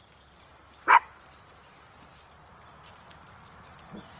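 Small dog giving a single sharp bark about a second in, warning off a lamb that is trying to play with it.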